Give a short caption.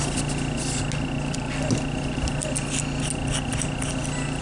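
Small clicks and short scrapes of nail-stamping tools working on a metal stamping plate.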